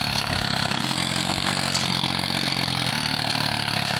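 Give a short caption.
Tractor engine running steadily, its low pitch wavering slightly.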